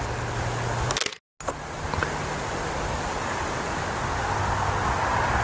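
Steady outdoor background noise with some low rumble, picked up by a camera's built-in microphone, cutting out to silence briefly just under one and a half seconds in.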